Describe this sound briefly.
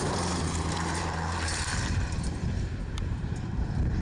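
Rally car engines at full throttle on a tarmac stage, revving high and stepping up and down through the gears.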